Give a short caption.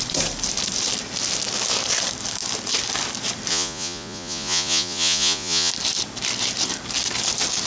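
Crunchy fishbowl slime being squeezed and pressed by hand, the small filler pellets packed in it crackling and crunching in dense runs of quick pops, with a couple of brief lulls and one sharper snap.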